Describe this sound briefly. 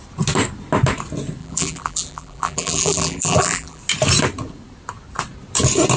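Paper-covered journal covers being handled on a wooden table: irregular rustles of paper and card with light taps and knocks.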